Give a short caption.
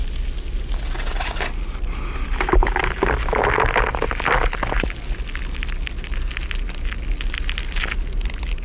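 Manual typewriter keys and typebars striking in quick clusters, with deep thuds, picked up by a magnetic contact microphone on the machine's metal frame.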